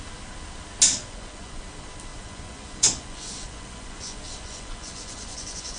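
Whiteboard marker drawing short strokes on a whiteboard: a few faint, brief strokes, the clearest about a second in and about three seconds in, with lighter ones after.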